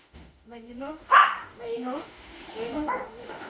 Sound effects > Animals
Intense arguments & puppy barks
ADHD kid playing with the dog while the parents stop him for being too hyper. This was recorded 2 years ago.
Barking, Intense, Shake